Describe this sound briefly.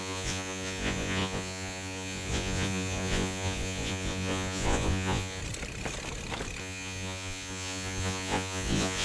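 Mountain bike descending a rough dirt and stone trail: tyres crunching over gravel and rocks, with the bike's chain and frame rattling and knocking over the bumps, over a steady low rumble.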